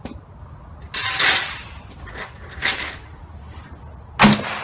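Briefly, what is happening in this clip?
Ruger Blackhawk .357 Magnum single-action revolver firing .38 Special loads.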